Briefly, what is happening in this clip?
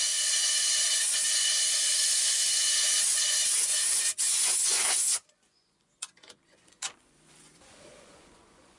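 Compressed-air blow gun blasting air into a Myford ML7 lathe's hollow spindle bore to clean it out.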